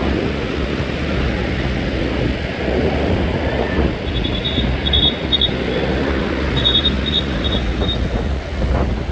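Wind buffeting the microphone over the steady wash of surf breaking on the beach.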